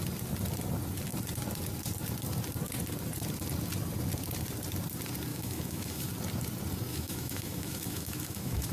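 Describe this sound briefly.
Split-wood campfire burning, crackling with frequent irregular sharp pops and snaps over a low, even rush of flame.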